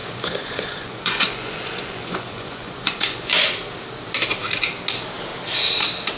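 Irregular plastic clicks and snaps as the tabs holding a computer optical drive's plastic faceplate are pried loose by hand, with the loudest snap about three and a half seconds in and a brief scrape a little before the end.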